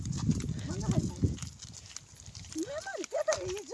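Walking on a dirt track: footsteps and handling rumble for the first second and a half, then a voice rising and falling in pitch near the end.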